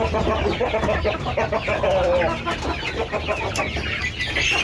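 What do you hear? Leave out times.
Several ayam kampung (Indonesian native village chickens) clucking continuously, many short calls overlapping.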